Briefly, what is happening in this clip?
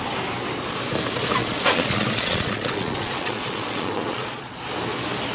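Shark stick vacuum running on carpet, with many short clicks and rattles as bits of confetti and beads are sucked up through the metal wand.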